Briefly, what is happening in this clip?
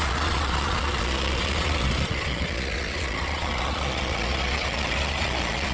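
Heavy trucks driving past on a road, engine and tyre noise swelling and fading over a steady low rumble.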